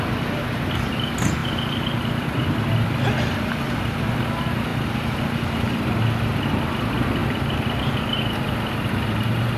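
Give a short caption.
Heavy diesel truck engines running steadily.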